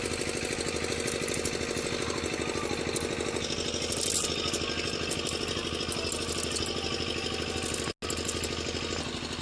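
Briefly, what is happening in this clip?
A faint engine running steadily with a fast, even low chug.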